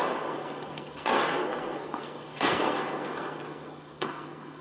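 Tennis ball being struck by rackets and bouncing during a rally, each hit a sharp crack with a long echo in a large indoor tennis hall. Three impacts come about a second and a half apart, the last one fainter.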